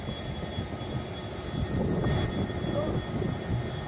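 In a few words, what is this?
wind and water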